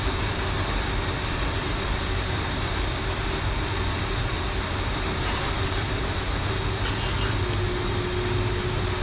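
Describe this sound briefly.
Cabin noise of a Boeing 757-200 with Rolls-Royce RB211-535E4 turbofans: a loud, steady rumble with a faint steady whine.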